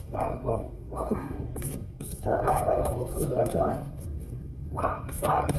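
Dogs barking in several faint short bouts, the longest one a little past the middle: a small house dog set off by the big dogs next door.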